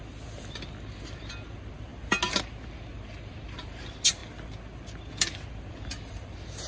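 Metal camp cookware being handled: a quick run of clinks about two seconds in, a single sharp clink just after four seconds, the loudest, and a lighter one about a second later, over a steady low rumble.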